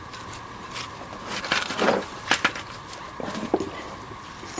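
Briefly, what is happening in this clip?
Knife blade of a Sheffield 12-in-1 hatchet multi-tool shaving curls off a wooden stick.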